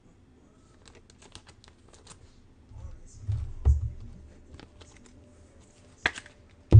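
Trading cards and pack wrappers being handled on a desk: faint rustling and light clicks, with a few soft thumps, a sharp click about five and a half seconds in, and a louder thump just after it.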